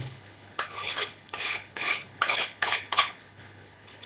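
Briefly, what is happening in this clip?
A kitchen knife and a wooden cutting board tapping and scraping against a glass bowl as chopped dill is pushed into the sauce.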